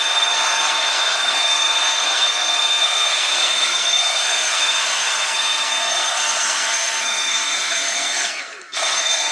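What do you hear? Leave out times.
Dyson cordless stick vacuum running with a steady high whine as its brush tool sucks loose hair from a cat's coat.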